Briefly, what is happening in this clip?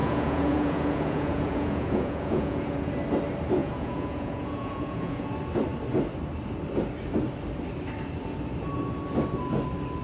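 Passenger coaches of a train rolling past at close range: a steady rumble with the wheels knocking over rail joints again and again, and short high squeals coming and going.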